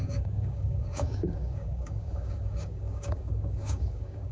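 Utility knife blade scraping along a peeled log in short, faint scratching strokes, scoring the scribe line for a lock notch. A brief squeak about one and a half seconds in.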